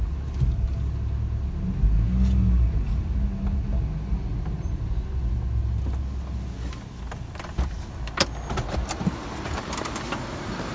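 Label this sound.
car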